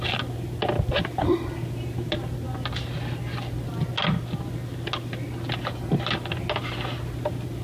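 Irregular clicks and taps of a fork poking and scraping in a narrow gap at a stuck bouncy ball, with one sharper knock about four seconds in.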